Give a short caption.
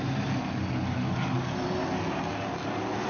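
Several race trucks' engines running as they circle a short oval, their pitch rising and falling as they go around.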